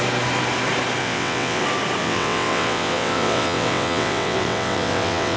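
Steady, loud rushing of Kegon Falls' water pouring down the cliff, an even roar with no breaks.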